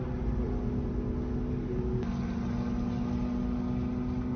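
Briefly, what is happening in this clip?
Car engine and road noise while driving.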